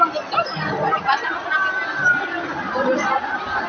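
Women talking over breakfast: continuous conversational speech at the table, which the speech recogniser did not write down.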